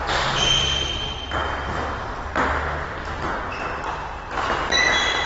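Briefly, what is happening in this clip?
Table tennis ball being hit back and forth in rallies, clicking off the bats and bouncing on the Tibhar table.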